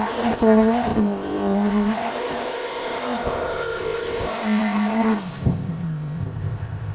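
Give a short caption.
Nissan S13's 600 whp SR20 four-cylinder engine revving hard in quick rising sweeps.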